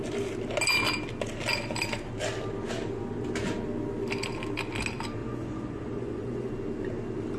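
Ice cubes tipped into a glass rocks tumbler, with a loud clatter about half a second in, followed by a string of lighter clinks over the next few seconds as the cubes settle and are shifted by hand. After that only a steady low hum remains.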